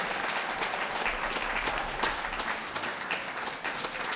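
Audience applauding, many hands clapping at once, at an even level.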